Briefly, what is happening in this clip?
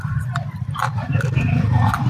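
Close-miked chewing of raw bird's eye chilies (siling labuyo): crunchy bites and wet mouth clicks and smacks, over a steady low rumble.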